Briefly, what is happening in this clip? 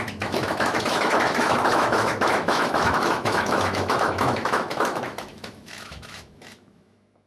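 Applause from a small audience.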